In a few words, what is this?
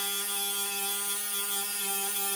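scroll saw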